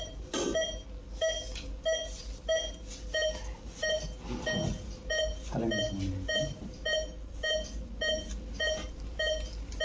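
Patient monitor's pulse-oximeter beep sounding with each heartbeat: short identical pitched beeps in a steady train, a little under two a second.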